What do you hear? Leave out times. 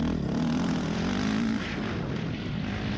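Honda dirt bike engine running under way as it is ridden, its pitch climbing and dropping back several times as the throttle is opened and closed, with wind noise over the microphone.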